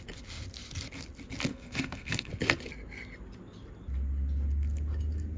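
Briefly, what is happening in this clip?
Kitchen knife cutting through a burger with crisp, breaded fried eggplant buns: a few sharp clicks.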